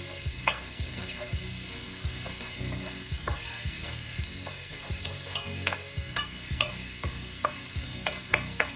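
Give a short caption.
Diced carrots, peas and onions sizzling in oil in an electric skillet while a wooden spatula stirs them, knocking and scraping against the pan in a run of irregular taps.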